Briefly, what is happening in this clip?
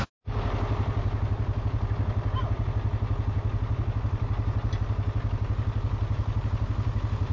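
Farm tractor engines running, across several abrupt cuts. First a John Deere tractor runs briefly while mowing.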